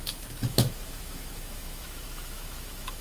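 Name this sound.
screwdriver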